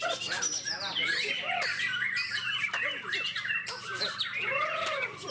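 White-rumped shama (murai batu) singing a fast, varied run of rising and falling whistles and chatter, with other birds calling over it at the same time.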